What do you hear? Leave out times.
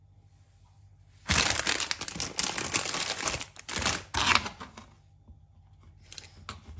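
A sweet packet being torn open and rustled, in two long bouts of crackling.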